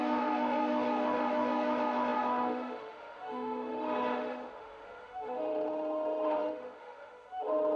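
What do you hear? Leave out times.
Leslie RSL-3L-RF three-chime air horn blowing a long held chord.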